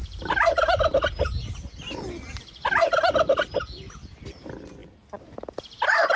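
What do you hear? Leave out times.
Farm animals calling one after another: separate pitched calls, among them cattle mooing and a rooster crowing.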